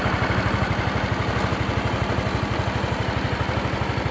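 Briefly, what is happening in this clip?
Honda SES 125 Dylan scooter's single-cylinder four-stroke engine idling steadily on its stand.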